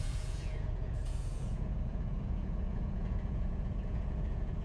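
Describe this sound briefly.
A GE ES44DC diesel-electric locomotive's GEVO-12 V12 diesel engine running with a steady low drone.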